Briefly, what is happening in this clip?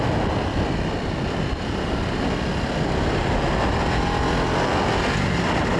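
Ducati Multistrada Pikes Peak's 1198 cc L-twin engine running under way, its revs rising and falling repeatedly through the bends, with wind rushing over the microphone.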